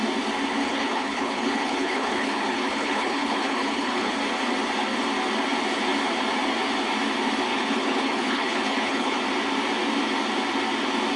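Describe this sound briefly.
Waterfall and its stream rushing: a loud, steady, unbroken noise of falling and churning water.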